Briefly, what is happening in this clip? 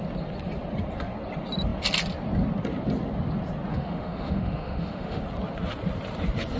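Steady low rumble of a tour boat underway on the river, its motor and the wind on the microphone.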